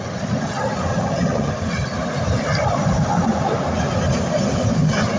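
Small sea waves breaking on a pebble beach and washing over the stones, the surf growing louder in the second half.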